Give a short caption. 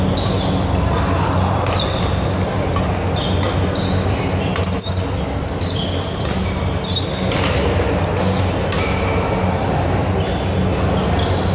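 Badminton rallies in a large, echoing sports hall: sharp cracks of rackets striking shuttlecocks and shoes squeaking on the court mats, with indistinct voices and a steady low hum underneath.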